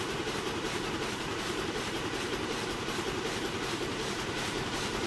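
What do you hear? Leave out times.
Rapier loom running at speed while weaving, with a fast, even mechanical clatter that keeps up throughout.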